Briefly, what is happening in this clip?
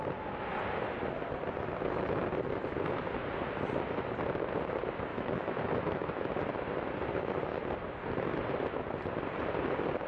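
Fireworks display at full intensity: a dense, continuous barrage of crackling and popping from many shells bursting at once.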